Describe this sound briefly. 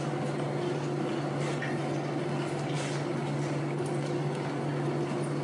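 Steady low machine hum with a few sharp clicks and clatters of metal utensils such as tongs.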